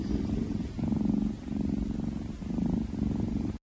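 Orange kitten purring softly, a low rumble that swells and eases about once a second with its breathing, cut off abruptly near the end.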